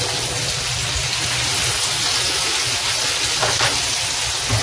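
Food frying in a pan on the stove: a steady sizzle, with one light click a little before four seconds in.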